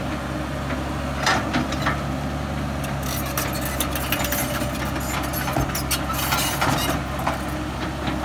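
Caterpillar E110B excavator's diesel engine running steadily as the bucket digs into soil at a paddy edge, with scattered sharp knocks and crackling from the bucket working the earth; the loudest knock comes about a second in.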